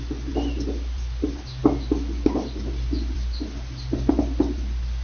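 Marker pen writing on a whiteboard: short, irregular taps and strokes of the felt tip, over a steady low hum.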